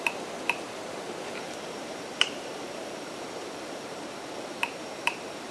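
A tree giving short, sharp creaking clicks, about six of them at irregular intervals, the loudest about two seconds in. This is the sound of the forest 'talking'. Under the clicks is a faint steady hiss.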